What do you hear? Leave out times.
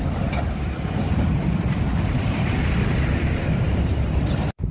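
A lorry approaching on the road: a low engine and tyre rumble that grows steadily louder.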